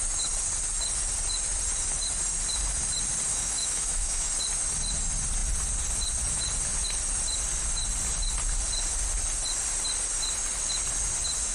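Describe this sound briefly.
Amazon rainforest at night: steady rain hiss under a dense insect chorus.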